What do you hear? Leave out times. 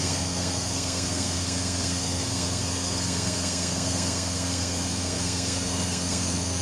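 Light aircraft's engine and propeller heard from inside the cockpit in steady flight: a loud, unchanging drone with constant low hum tones.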